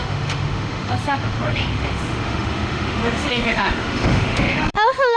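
A steady low engine-like rumble, as of a motor vehicle running, under faint quiet voices. It cuts off abruptly about four and a half seconds in, and a loud, lively woman's voice takes over.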